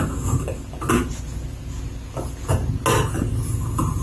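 A few light clicks and knocks from a stainless-steel funnel handled on the mouth of a glass mason jar. The sharpest click comes about three seconds in.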